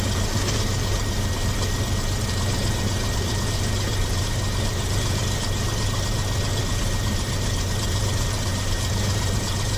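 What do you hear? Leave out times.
Steady drone of a Cessna 182 Skylane's piston engine and propeller at low taxi power, heard inside the cabin.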